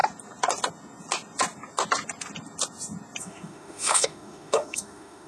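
Plastic clicks and clatter of a handheld 12 V car vacuum cleaner being taken apart by hand, its clear dust cup unlatched and pulled off the motor housing while the motor is off. A string of sharp, irregular clicks, loudest about one and a half and three and a half seconds in.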